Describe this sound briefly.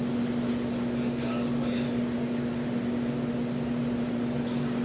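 Countertop air fryer running: a steady, unbroken motor-and-fan hum with a strong low tone.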